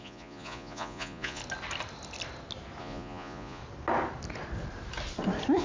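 Wire whisk with silicone-coated wires stirring a thin lemon sauce in a stainless steel pot: light scraping and clicking against the pan, with a sharper knock about four seconds in.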